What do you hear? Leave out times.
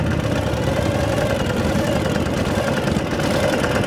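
Motorcycle engines running steadily at low revs as the bikes roll slowly in a group.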